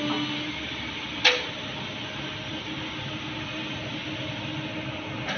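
Caterpillar 307 mini excavator running steadily with a droning tone while it lifts a concrete box culvert on chains. A single sharp metallic clank about one and a half seconds in, and a fainter knock near the end.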